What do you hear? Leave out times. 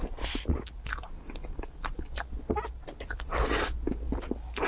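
Close-miked eating of whipped-cream layer cake: mouth sounds of chewing and smacking on soft cream, with many sharp clicks, and a spoon scooping through the cream.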